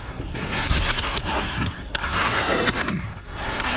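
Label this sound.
skis on snow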